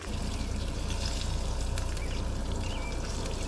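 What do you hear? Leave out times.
Dry fish-fry breading shaken from a cardboard box onto flounder fillets in a paper towel, a run of light rattling ticks.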